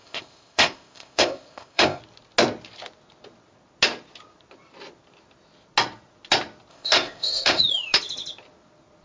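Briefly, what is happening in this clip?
Hammer striking a steel cold chisel to chip out a channel in a concrete-block wall for a drain pipe.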